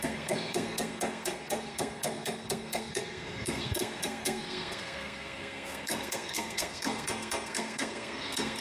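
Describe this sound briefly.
A steel wrench knocking and clicking against the adjusting screws of a hinge joint fence machine's linear rail push device.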